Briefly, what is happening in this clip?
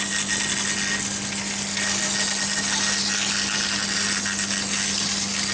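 Märklin H0 model trains running on metal M-track: wheels rattling over the rails above a steady low hum.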